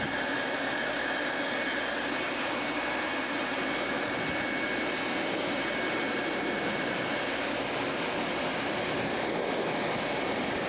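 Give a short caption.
Pet grooming blower (force dryer) running with a loud rush of air and a steady high whine.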